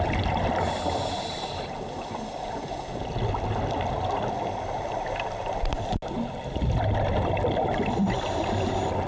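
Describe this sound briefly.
Underwater sound of scuba breathing.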